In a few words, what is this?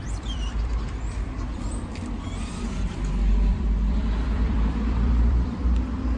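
squeegee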